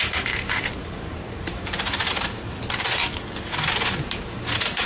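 Kitchen knife slicing thin shreds off a hand-held half cabbage, each stroke a short crisp crunch, about five strokes roughly a second apart.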